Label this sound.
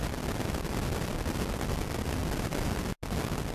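static noise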